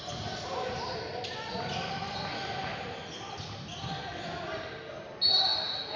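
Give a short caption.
Indoor basketball game: a ball bouncing on the hardwood court, sneakers squeaking, and spectators talking and calling out.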